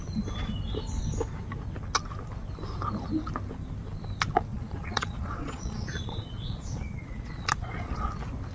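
Birds chirping in the background, with a handful of sharp clicks and smacks from a man eating with his hand, loudest near the middle and late in the stretch.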